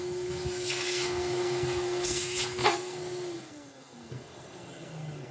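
Bench vacuum cleaner running with a steady whine, its nozzle sucking crumbled foam air-filter debris off a plastic panel, with two short louder rushes as debris is drawn in. It is switched off and winds down about three and a half seconds in.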